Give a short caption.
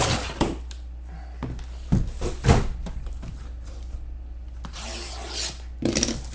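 Packing tape and a cardboard shipping box being torn open, and the box and its packaging rubbed and handled.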